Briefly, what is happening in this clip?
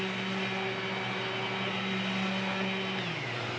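Festool ETS random orbital sander running steadily on a plywood panel.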